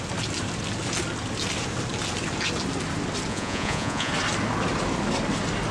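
Footsteps and shuffling of a large crowd walking together on a paved street, with scattered sharp scuffs of shoes several times a second.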